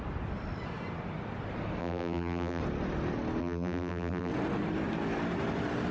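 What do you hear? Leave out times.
City street traffic: a steady wash of cars and motorcycles passing.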